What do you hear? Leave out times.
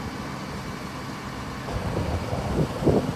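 Doosan DX160W wheeled excavator's diesel engine running steadily as it lifts and carries a long steel windmill stock, with a few sharp knocks along the way.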